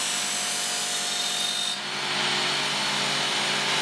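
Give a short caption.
Work Sharp Ken Onion belt sharpener running on its coarse red abrasive belt, grinding a steel machete blade to shape the edge bevels: a steady motor hum with a hissing grind.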